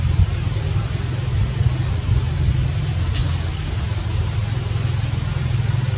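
Steady outdoor background: a continuous low rumble under a thin, steady high whine of insects.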